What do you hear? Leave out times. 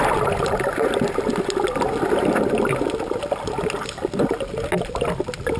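Muffled underwater sound picked up by a camera in its housing while scuba diving.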